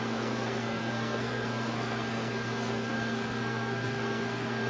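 A steady hum over an even hiss, with a faint high whine held at one pitch and no change in level.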